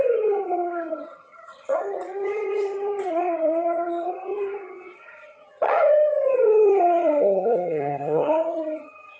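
A sleepy Siberian husky howling: three long howls, the first and third sliding down in pitch and the middle one held fairly level, with a fourth just starting at the end.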